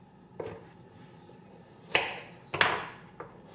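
A few sharp taps and knocks of things set down and handled on a wooden board. The two loudest come in the middle, a little under a second apart, each with a short tail.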